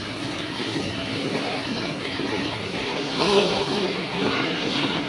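Propeller engines of small aircraft flying low overhead in formation, a steady drone that swells a little partway through.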